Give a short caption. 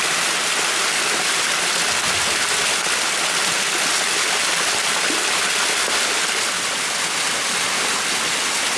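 Waterfall.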